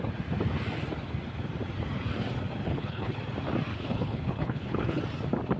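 Vehicle engine running steadily as it travels along a road, with wind buffeting the microphone.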